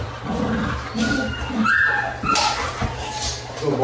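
American Bully dog whining in a few short, high-pitched whimpers, with one sharp slap or knock a little past halfway.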